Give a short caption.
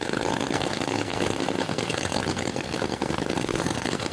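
Nitro-burning supercharged V8 of a fuel funny car running at a rough, rapid-pulsing idle.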